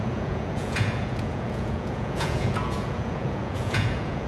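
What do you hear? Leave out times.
Vertical pouch packing machine running.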